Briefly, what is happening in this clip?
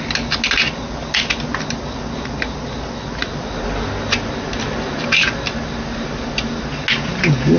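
Scattered clicks and clinks of a metal rod and small plastic and metal parts being handled while a vacuum cleaner is taken apart.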